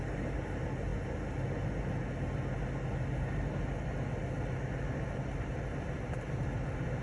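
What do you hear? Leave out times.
Steady engine and road rumble heard from inside a truck's cab as it drives slowly.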